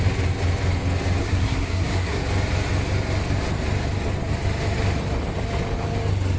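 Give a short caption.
Auto-rickshaw engine running as it drives along a town street, heard from inside the open passenger cab.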